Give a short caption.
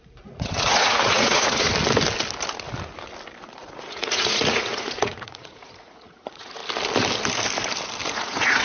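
Car tyre rolling over and crushing objects on asphalt.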